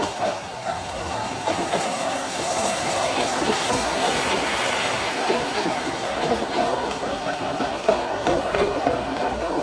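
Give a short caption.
Level-crossing warning bell ringing in quick, even repeats while a narrow-gauge Asunarou Railway electric train runs past over the rails.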